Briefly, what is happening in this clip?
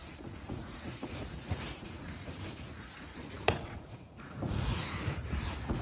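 Cloth duster wiping chalk off a blackboard: a run of brisk rubbing strokes.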